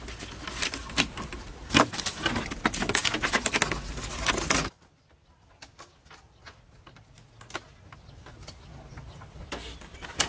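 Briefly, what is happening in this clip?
Bamboo poles and strips clicking, knocking and rustling as they are handled and lashed together, a dense patter of small knocks.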